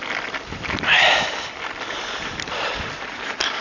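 A cyclist's loud breath out about a second in, over steady wind and riding noise on the microphone, with a few sharp clicks near the end as the handheld camera is turned around.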